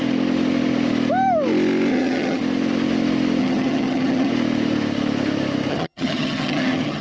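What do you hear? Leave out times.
Yamaha WR450F's single-cylinder four-stroke engine running hard on a dirt trail, its pitch stepping up and falling back as the rider works the throttle and gears, over a steady rush of wind and tyre noise.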